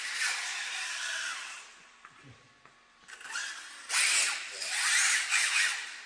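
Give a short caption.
Small electric RC car's motor whining, rising and falling in pitch as it speeds up and slows, with its tyres hissing on the smooth floor.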